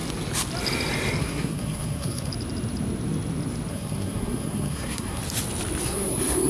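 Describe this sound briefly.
Footsteps crunching along a woodland dirt trail strewn with pine needles and twigs, with indistinct voices in the background.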